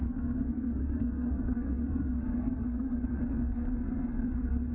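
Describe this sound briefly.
Steady rumble of wind and road noise picked up by a bicycle handlebar-mounted camera while riding, with a constant low hum and scattered sharp clicks, over road traffic alongside.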